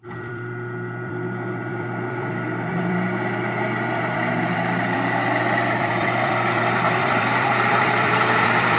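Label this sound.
sawmill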